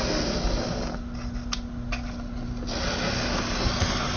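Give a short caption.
AZL Z scale GP38-2 model locomotive running around a track loop.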